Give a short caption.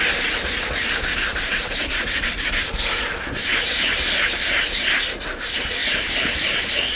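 Fine-grit sandpaper rubbed by hand in small circular strokes along a thin wooden model-rocket fuselage boom, smoothing its surface.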